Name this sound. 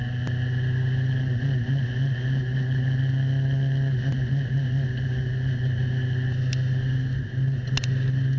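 race car engine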